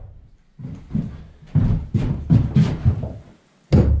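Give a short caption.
Hammer driving 4-inch steel spikes through 2x6 studs and a wooden bottom plate.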